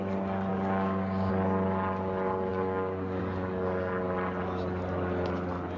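A steady engine drone: a low, even hum with a stack of higher overtones that holds one pitch throughout.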